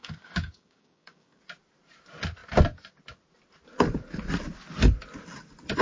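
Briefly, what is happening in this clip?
Small metal hardware and a screwdriver handled on a wooden plank floor while a metal hinge is fitted to a floor hatch. Scattered knocks and taps come first.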